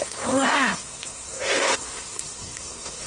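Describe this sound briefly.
A knife blade knocks and cuts into a watermelon's rind in a dozen or so sharp separate clicks, over a steady chirring of insects.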